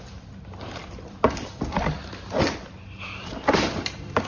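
Clear plastic wrapping on a new car side step rustling and crinkling in a few short bursts as it is handled.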